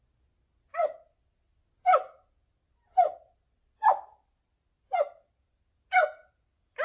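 African grey parrot making seven short calls, about one a second.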